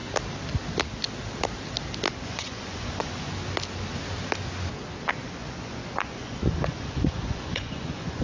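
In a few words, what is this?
fidget toy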